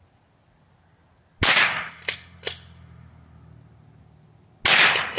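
Two shots from a Henry H003T .22 LR pump-action rifle, about three seconds apart, each followed by two quick sharp clacks.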